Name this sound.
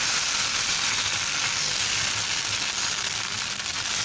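dosa batter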